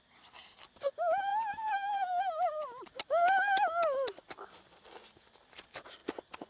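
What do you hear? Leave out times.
A boy's wordless vocal sounds while eating grilled chicken.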